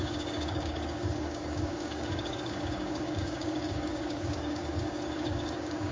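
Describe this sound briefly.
Metal lathe running steadily with the tool cutting the spinning workpiece: a steady machine hum over a low rumble.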